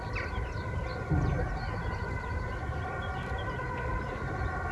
Soundscapes > Urban
Distant Emergency Vehicle Siren Netherlands
holland, fire-truck, car, police-car, cityscape, sirens, alarm, siren, emergency, netherlands, police, ambulance, field-recording, firetruck, emergency-vehicle, police-wagon